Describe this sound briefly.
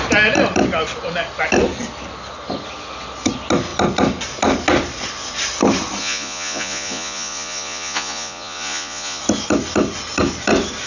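Claw hammer driving nails through timber herringbone struts into the joists, in several runs of quick strikes separated by pauses.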